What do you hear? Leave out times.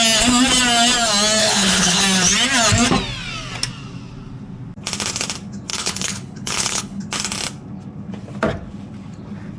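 MIG welding and a power tool on the steel floor pan and rear wheel arch of a BMW E30, welding up the holes left by the roll-cage mounts.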